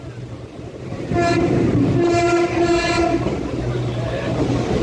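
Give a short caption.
Passenger train running at speed, with a steady rumble of wheels on the rails and wind at an open door.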